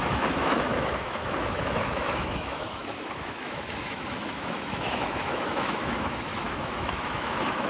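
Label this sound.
wind and skis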